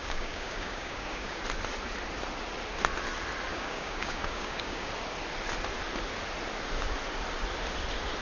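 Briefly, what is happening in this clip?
Footsteps on a trail, with scattered clicks of steps and rustle, over a steady rush of running water from a stream.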